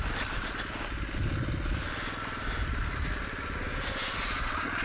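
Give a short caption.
Nitro Sky 125cc pit bike's single-cylinder four-stroke engine running as the bike rides along a dirt track, its firing pulses steady, with a hiss over it.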